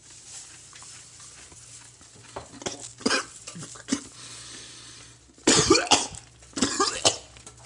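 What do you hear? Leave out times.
A man coughing and sputtering again and again after a mouthful of dry sea salt.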